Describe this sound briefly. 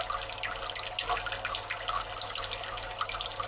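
Water dripping steadily into a stone bird bath, a continuous faint patter of small drops.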